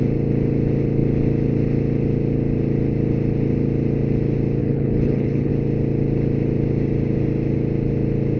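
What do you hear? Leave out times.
Motorcycle engine running steadily at constant cruising speed on a freeway, its pitch and loudness holding level throughout.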